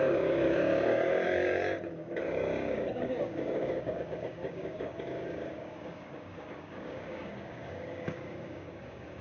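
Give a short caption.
Electric hair clippers buzzing steadily.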